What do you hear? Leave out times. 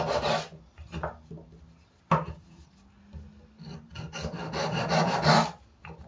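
Handsaw cutting across a beech mallet-handle blank, sawing the tenon shoulders with fast, even strokes.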